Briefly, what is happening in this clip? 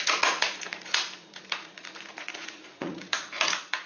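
Clear plastic clamshell blister pack being pried open and handled.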